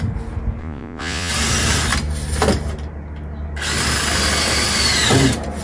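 Cordless drill on a CAMO DRIVE stand-up tool driving Camo Edge deck screws into cedar deck boards, two runs of a couple of seconds each. Each run ends in a sharp clunk as the screw seats; the second clunk is the loudest.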